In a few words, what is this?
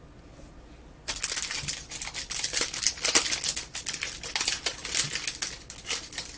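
plastic packaging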